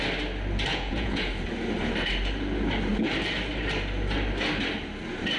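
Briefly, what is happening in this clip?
Small crawler excavator digging in wet clay: its diesel engine running steadily, with frequent metallic clanks and knocks as the bucket works.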